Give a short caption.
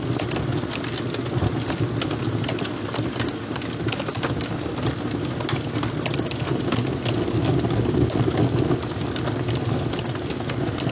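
Typing on a laptop keyboard: a steady run of light, irregular key clicks.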